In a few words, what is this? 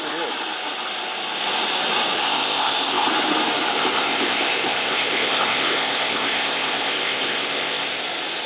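shop vacuum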